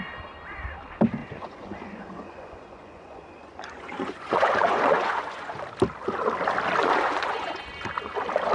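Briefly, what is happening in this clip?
Oars rowing a small boat on water.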